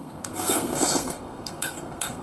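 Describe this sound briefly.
A person eating curry rice from a bowl: chewing.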